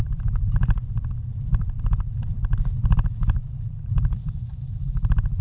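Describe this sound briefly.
Vehicle driving over a rough dirt road, heard from inside the cab: a steady low rumble with frequent knocks and rattles as it goes over bumps.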